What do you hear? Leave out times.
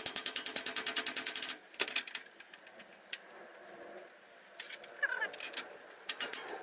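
Hand file rasping on the edge of a steel bracket clamped in a bench vise, squaring it up after bending. It comes in quick, evenly repeated strokes.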